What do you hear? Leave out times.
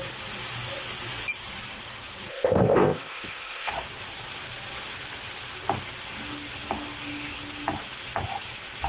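Shrimp and diced vegetables sizzling in a frying pan while a wooden spoon stirs them.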